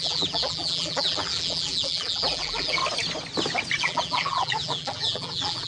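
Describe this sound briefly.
A crowd of chicks peeping without pause, a dense chorus of short, high cheeps.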